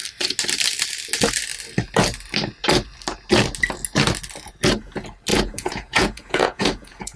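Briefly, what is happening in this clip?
Hands kneading and pressing a large mound of glittery slime, making wet clicks and pops.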